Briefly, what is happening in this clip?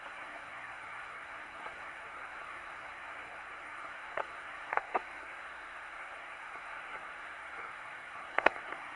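Steady hiss of the Apollo 17 air-to-ground radio link with no one transmitting, with a faint hum underneath.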